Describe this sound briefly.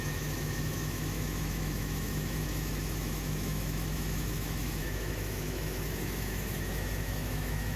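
The Ford four-cylinder gasoline engine of a sewer jetter running steadily.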